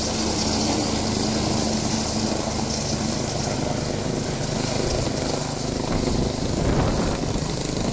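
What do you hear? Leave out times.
Rescue helicopter hovering low overhead.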